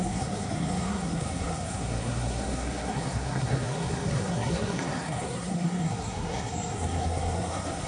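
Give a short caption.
Semi truck driving at a steady road speed, heard from inside the cab: a steady low engine drone with tyre and road noise.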